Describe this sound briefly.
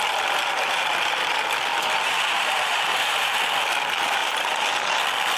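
Plastic wheels of a toy garbage truck rolling and grinding over rough concrete close to the microphone: a loud, steady rattling scrape.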